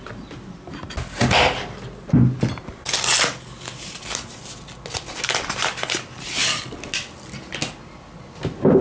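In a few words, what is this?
knife cutting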